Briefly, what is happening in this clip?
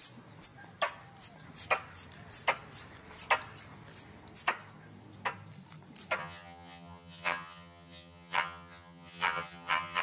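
Caged tree squirrels chattering.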